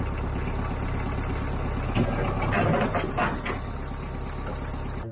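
An engine idling steadily, with a few metallic clanks and scrapes about two to three and a half seconds in; the engine sound drops away suddenly near the end.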